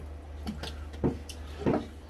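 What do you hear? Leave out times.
Close-miked eating sounds.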